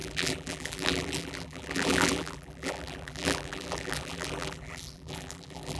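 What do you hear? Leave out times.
Thin plastic carrier bag rustling and crinkling in irregular crackles as it is handled, squeezed and pushed into a suitcase.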